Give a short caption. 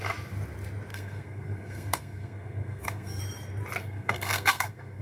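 Hollow plastic toy fruit and vegetable pieces clicking and knocking together as they are picked up and put into a plastic basket, over a steady low hum.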